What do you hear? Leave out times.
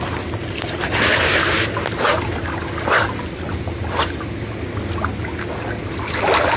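A dog swimming in a lake.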